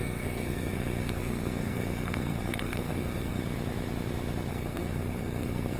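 Steady low underwater noise picked up by a submerged camera, with a few faint clicks, the loudest a short double click about two and a half seconds in.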